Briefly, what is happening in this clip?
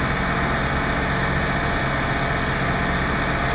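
Tow truck engine idling steadily.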